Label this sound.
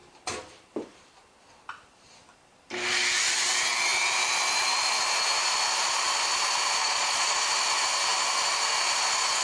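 bead roller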